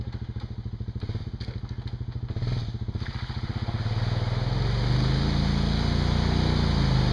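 ATV engine running at a low, even putter, then revving up and getting louder about three and a half seconds in as the quad drives into a deep mud hole. Muddy water splashes and churns around the tyres.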